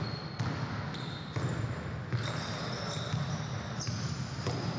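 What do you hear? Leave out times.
Basketball bouncing on a hardwood court in repeated sharp thuds during play, with short high sneaker squeaks from players' shoes on the wooden floor.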